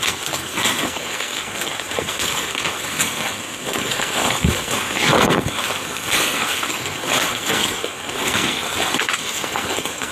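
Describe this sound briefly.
Footsteps and leaves and branches rustling and crackling as people push through dense forest undergrowth.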